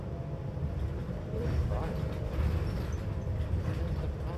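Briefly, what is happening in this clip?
Cabin sound of a New Flyer XD60 diesel articulated bus under way: the engine and driveline drone steadily, with a whine that drops early on, holds level while the bus cruises or waits.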